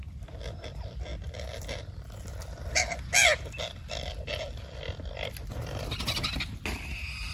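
Dark eagle giving harsh calls. The loudest is a short screech that rises and falls in pitch about halfway through, with fainter hoarse calls a few seconds later, over a low steady rumble.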